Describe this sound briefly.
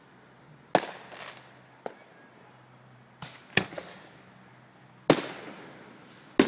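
Aerial fireworks shells bursting in the sky, about two dozen sharp bangs at irregular intervals, each trailing off in an echo.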